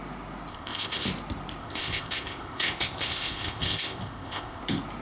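Dried persimmon seed clicking and skittering across a wooden floor as a cat bats and chases it, mixed with the cat's paws scrabbling on the boards: a run of irregular sharp clicks and taps starting about half a second in, then a single tap near the end, over a steady low hum.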